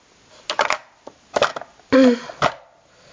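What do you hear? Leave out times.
Plastic lipstick and lip gloss tubes and a small box being handled, giving an irregular string of sharp clicks and clacks.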